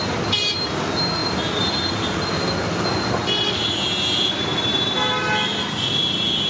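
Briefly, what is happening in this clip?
Road traffic running steadily, with vehicle horns sounding now and then.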